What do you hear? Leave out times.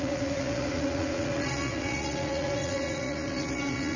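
StyleCNC STM1325C CNC router spindle running with a steady whine over a rushing noise, machining wooden tenon rails.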